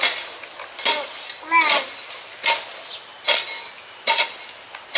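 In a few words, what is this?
hoe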